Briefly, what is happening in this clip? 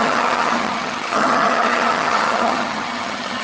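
BMW X7 engine running at idle.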